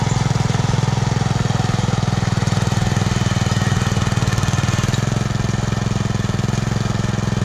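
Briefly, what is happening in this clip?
Homemade garden tractor's small engine running steadily through a home-built muffler while the tractor pushes snow with a front plow blade.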